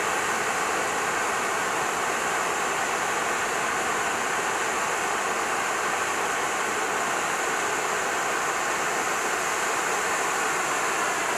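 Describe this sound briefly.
Black Cat Titanium Fountain ground firework burning, a steady loud rushing hiss as it sprays sparks.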